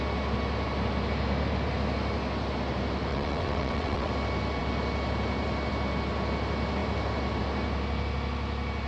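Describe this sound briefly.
The 10.8-litre six-cylinder diesel of a 1999 International Paystar 5000 bucket truck running steadily with a thin high whine over it while the boom is worked.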